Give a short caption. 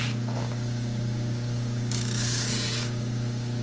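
Baldor bench grinder's motor running with a steady hum.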